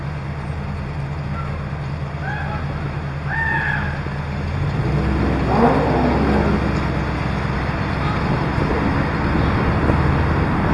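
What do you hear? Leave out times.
Car engine idling steadily.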